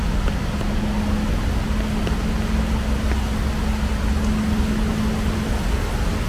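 Rainy outdoor ambience: a steady hiss of rain with a low rumble underneath and a faint steady hum, and a few light ticks of drops.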